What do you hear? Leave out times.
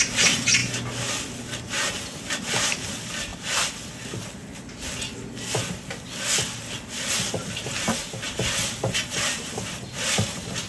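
Fresh green tea leaves rustling and crackling as gloved hands toss and press them against the sides of an iron cauldron while pan-firing the tea, an irregular run of soft scrapes and rustles.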